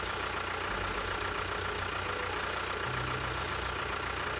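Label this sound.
tractor engine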